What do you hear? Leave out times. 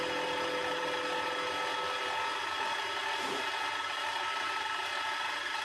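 Small benchtop milling machine running.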